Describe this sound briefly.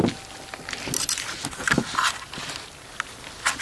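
Handling noise: irregular rustling and crinkling with scattered knocks and clicks as a tool is taken out and set down, coming in bunches with quieter gaps between.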